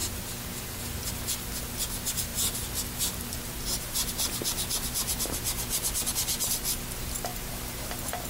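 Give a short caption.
Large flat paintbrush scrubbing acrylic paint onto canvas.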